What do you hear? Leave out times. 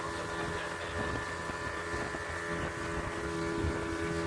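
A 40-horsepower outboard motor pushing a small boat along at speed, its engine note steady, with wind buffeting the microphone.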